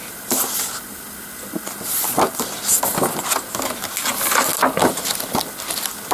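Pages of an oversized hardcover comic book being turned and handled: faint, irregular paper rustles and swishes.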